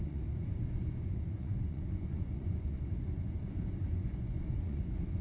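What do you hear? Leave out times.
Boeing 767-300 jet engines heard from inside the cabin: a steady hum.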